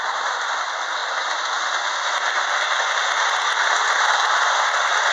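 Lionel 8203 toy locomotive running on its track with seven cars in tow: a steady whir and rattle of the motor and the wheels on the metal rails.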